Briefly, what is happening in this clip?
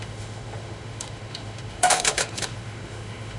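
Metal clicks and rattles as battery-charger alligator clamps and leads are unhooked from the rebar anode of an electrolysis rust-removal bucket.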